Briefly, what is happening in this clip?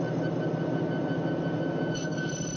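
Metal lathe running with a steady hum while its new cutting insert turns a bearing race. The cut squeals, a high whistling tone that comes and goes: a few short spells.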